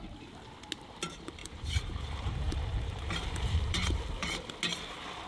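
Lamb ribs with onion and potato sizzling in a kazan while a metal ladle stirs them, with several sharp clinks of metal on the pot.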